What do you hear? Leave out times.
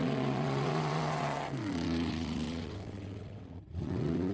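Modified pickup trucks' engines revving hard and accelerating through a dirt speed pit, run after run. The pitch climbs and wavers as each truck pulls through, and each run cuts off abruptly before the next begins.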